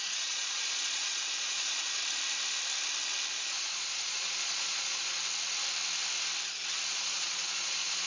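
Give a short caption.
Handheld electric drill running with a step bit, drilling into metal brackets clamped in a vise: a steady motor whine whose pitch shifts a few times as the speed changes.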